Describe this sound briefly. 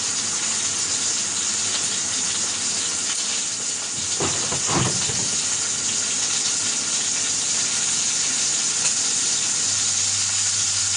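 Burger patties sizzling in a hot frying pan: a steady frying hiss that slowly grows louder.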